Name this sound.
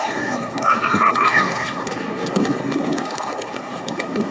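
dog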